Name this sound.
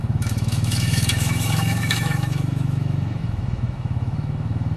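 wire mesh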